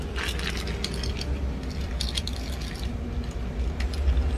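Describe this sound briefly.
Die-cast toy cars clicking and tapping as they are handled, set down and pushed along a tabletop play road.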